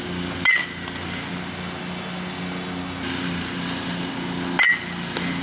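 Baseball bat hitting pitched balls: two sharp cracks, about four seconds apart, each with a brief ring, over a steady low hum.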